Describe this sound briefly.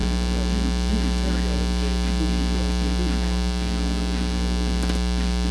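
Steady 60 Hz mains hum with many overtones, induced into the recording by powering the camera from its AC adapter: a ground fault in the recording, not a sound in the room.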